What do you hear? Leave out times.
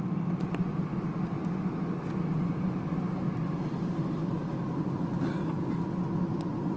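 Steady cabin noise of a Boeing 747-400 on final approach with flaps extended, heard from a window seat over the wing: a deep rush of its Rolls-Royce RB211 engines and airflow, with a faint steady whine.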